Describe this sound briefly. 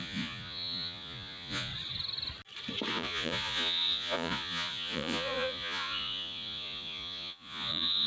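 Forest ambience.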